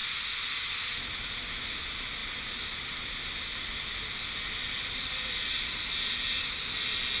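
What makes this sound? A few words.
hiss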